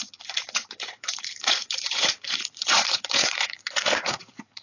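Wrapper of a 2012 Playbook football card pack being torn open by hand and crinkled, a quick run of crackling tears.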